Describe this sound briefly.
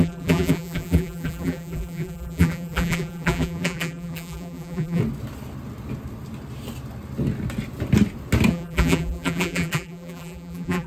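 Spaghetti being stir-fried in a carbon-steel wok over a restaurant gas wok burner: the burner runs with a steady low rumble while a utensil scrapes and clanks against the wok again and again.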